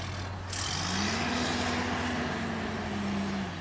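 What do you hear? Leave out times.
A motor vehicle's engine over a steady low traffic rumble.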